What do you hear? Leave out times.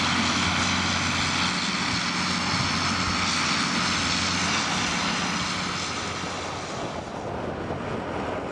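County 1454 tractor's diesel engine running steadily under heavy load as it pulls an eight-furrow push-pull plough through the ground.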